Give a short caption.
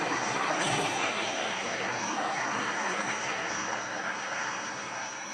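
Road traffic.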